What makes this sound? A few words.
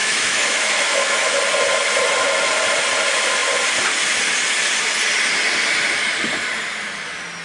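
vacuum cleaner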